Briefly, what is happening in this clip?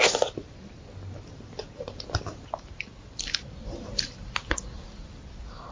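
Close-miked chewing of a soft, chocolate-smothered dessert: sticky, wet mouth clicks and smacks at an irregular pace.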